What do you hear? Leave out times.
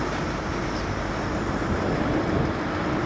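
Two coupled V/Line Sprinter diesel railcars running past and pulling away, a steady diesel engine drone over wheel and rail noise.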